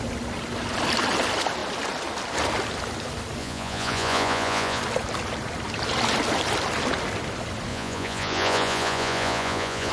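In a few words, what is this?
water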